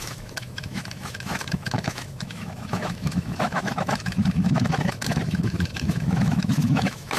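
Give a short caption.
Close handling noise of plastic artificial foliage being set in place on a craft board.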